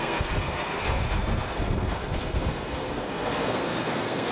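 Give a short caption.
Delta Boeing 737 jet on take-off and climb-out: its CFM56 turbofans give a steady jet roar with a high whine over it.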